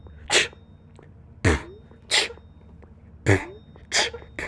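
Mouth percussion beatboxed into a cupped fist: sharp, breathy snare-like hits and a couple of deep kick-drum thumps, roughly one every half-second to second, coming faster near the end.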